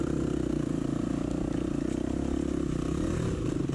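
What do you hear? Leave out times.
Dirt bike engine running steadily under load close to the microphone, pulling up a steep, muddy trail climb.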